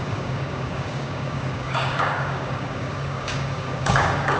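Table tennis ball being struck by paddles and bouncing on the table during a rally: a few sharp, separate clicks, more closely spaced near the end.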